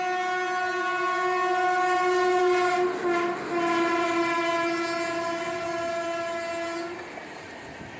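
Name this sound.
train horn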